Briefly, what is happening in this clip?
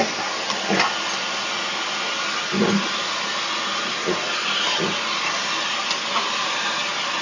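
Dyson Ball vacuum cleaner running steadily with its hose in use. A few short, louder sounds from the dog break in.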